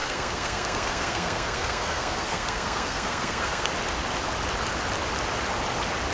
Pačkėnai, Lithuania, rain in the forest
sitting in the forest. drizzle.
Utenos rajono savivaldybė, Utenos apskritis, Lietuva, 18 February 2020